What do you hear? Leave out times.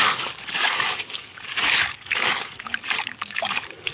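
Hands sloshing and splashing through shallow muddy water and wet leaf litter, in irregular surges.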